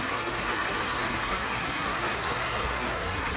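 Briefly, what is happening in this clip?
Diesel multiple unit running along the line, a steady rumble of engine and wheels on the rails with rushing air at the open window.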